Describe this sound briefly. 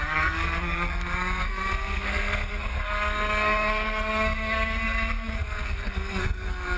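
Racing kart engine heard onboard under hard driving.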